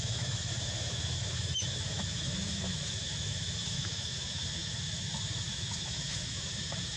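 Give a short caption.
Steady high-pitched chorus of insects with a low rumble underneath.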